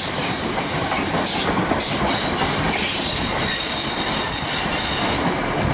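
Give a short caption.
Electric multiple unit running slowly over the pointwork.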